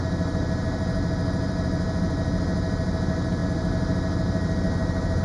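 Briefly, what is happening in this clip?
Steady droning hum with several held tones over a low rumble and no change throughout: the engine and rotor noise of the news helicopter filming the scene from above.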